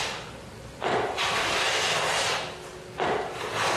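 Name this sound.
hand plane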